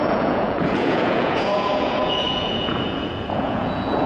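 Indoor ball game in a large echoing sports hall: a ball thudding on the hard court with a sharp knock about half a second in, brief high squeaks a couple of seconds later, and players' voices.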